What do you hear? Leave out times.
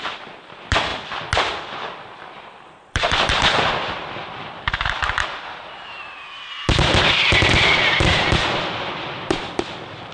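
Aerial firework shells bursting at a fireworks display.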